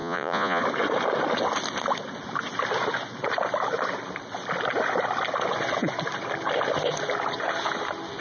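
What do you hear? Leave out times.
A French bulldog wading through a shallow, muddy creek, its legs splashing and sloshing through water and mud in irregular bursts.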